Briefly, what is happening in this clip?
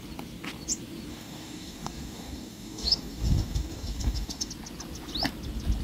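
Birds calling.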